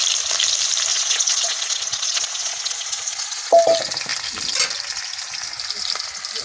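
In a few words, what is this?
frying onions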